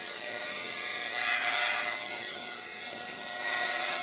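Corded electric hair clippers buzzing steadily as they shear through a man's long hair, growing louder twice, about one and a half seconds in and again near the end.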